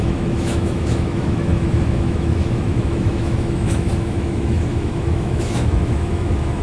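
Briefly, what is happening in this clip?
Vintage heritage tram running along its line, heard from inside the car.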